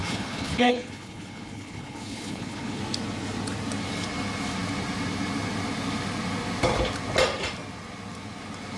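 Spatula stirring and scraping a thick, dry meat curry in a nonstick pot, with two louder knocks against the pot about seven seconds in, over a steady low hum.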